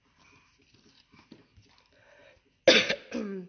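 A loud, sudden cough about two and a half seconds in, close to the microphone, ending in a short voiced sound that falls in pitch.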